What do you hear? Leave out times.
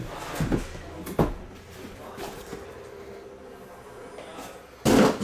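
A cardboard case of trading-card hobby boxes being opened and the boxes slid out and set down.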